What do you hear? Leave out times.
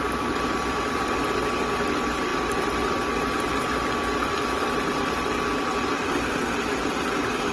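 Water boiling and sizzling steadily under the glass lid of a gyoza pan on an induction cooktop, together with a steady hum.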